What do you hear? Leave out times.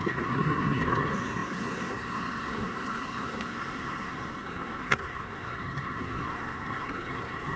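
Underwater sound heard through a camera housing: a scuba diver's regulator breathing.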